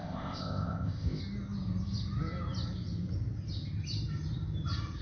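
Birds chirping over and over, short high chirps about two to three a second. A single sharp click sounds near the end.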